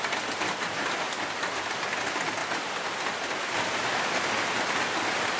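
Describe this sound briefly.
Tropical rain falling steadily on rainforest leaves.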